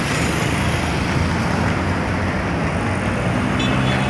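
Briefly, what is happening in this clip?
Street traffic: the steady noise of passing motor vehicles and their engines.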